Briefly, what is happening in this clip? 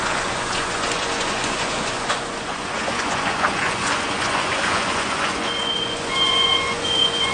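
A diesel tractor-trailer hauling a shipping container runs as it manoeuvres.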